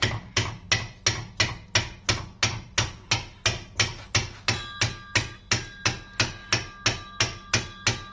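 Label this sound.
hammer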